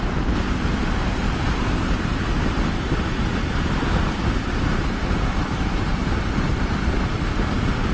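Steady wind rush and road noise while riding a Kawasaki Versys-X 300 motorcycle at speed.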